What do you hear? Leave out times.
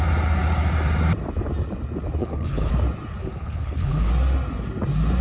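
Diesel engines of two crawler bulldozers, one a Komatsu D58E, working under load as they push heavy dirt, the engine note rising and falling.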